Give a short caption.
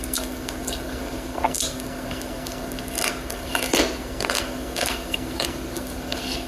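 Crisp bites and chewing of firm green mango slices: scattered crunches.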